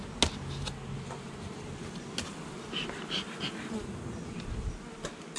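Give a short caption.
Honeybees buzzing around an opened hive, a steady hum.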